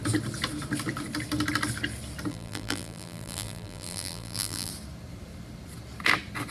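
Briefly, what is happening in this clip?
Small clicks and taps of paintbrushes being handled and swapped.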